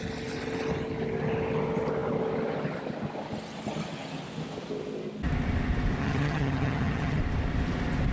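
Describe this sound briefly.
A sailboat's engine running steadily under way, with wind on the microphone.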